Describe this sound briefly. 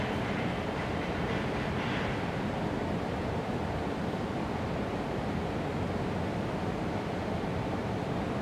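Steady rumble and hum of an underground MRT station platform behind platform screen doors.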